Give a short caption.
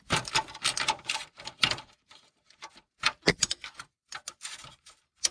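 Hand tools and metal fasteners clicking and rattling in irregular bursts as a car's headlight bracket is unbolted and worked loose.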